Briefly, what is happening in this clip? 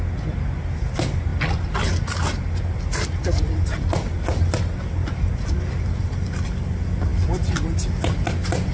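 Boxing gloves hitting red focus mitts.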